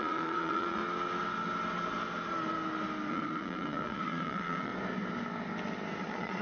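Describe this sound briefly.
Suzuki Satria FU 150's single-cylinder four-stroke engine, heard from on board the moving bike, its pitch rising and falling repeatedly as the rider works the throttle and gears, over wind and road noise.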